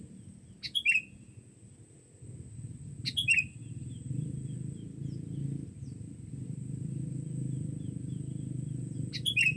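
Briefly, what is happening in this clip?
Sooty-headed bulbul (kutilang) giving loud, sharp call notes, each a quick downward sweep, about nine at irregular intervals, some in close pairs. A steady low rumble runs underneath.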